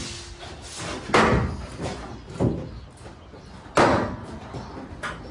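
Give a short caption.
Sheet-metal knocks as the inner fender well of a 1968 Pontiac Firebird is worked by hand up inside the front fender.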